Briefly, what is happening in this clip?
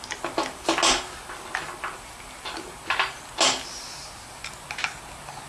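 Screwdriver clicking and scraping in the screws of a mechanical fuel pump as they are tightened, with scattered small knocks of metal parts and tools on a workbench.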